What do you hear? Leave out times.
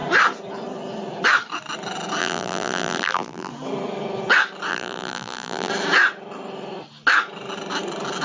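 Small dog growling continuously with its head raised, broken by about a dozen short, sharp barks at irregular intervals.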